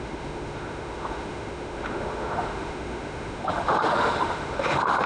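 Water splashing and lapping around a small boat moving through the water, faint at first and growing louder in the last couple of seconds, with a few sharp knocks and clicks mixed in.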